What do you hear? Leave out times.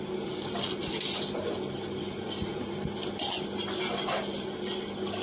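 Steel spoon scraping and clinking against a kadhai as ground spices are stirred in oil.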